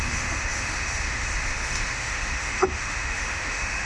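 Steady low rumble of outdoor background noise, with one brief short sound about three seconds in.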